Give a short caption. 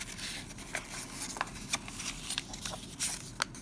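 A sheet of origami paper being folded and creased by hand: irregular crinkling and rustling, with many sharp little crackles as the paper is bent and pressed flat.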